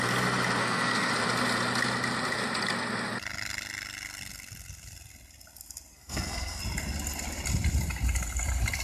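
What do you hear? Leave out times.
A small orange tracked snowcat's engine runs as it drives over snow, revving up and down several times.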